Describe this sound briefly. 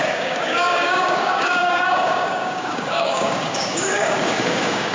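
A basketball bouncing on a hardwood gym floor during a game, with players' voices and shouts echoing in a large gym.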